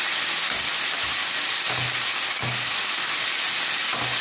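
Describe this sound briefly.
Minced meat, onion, green pepper and grated carrot sizzling in a nonstick frying pan. A wooden spatula stirs and knocks against the pan.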